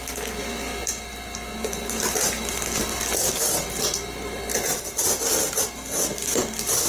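Long cardboard shipping box being worked open at its taped end by hand: irregular clicks, scrapes and crinkles of packing tape and cardboard, sparse at first and coming thick and fast from about three seconds in.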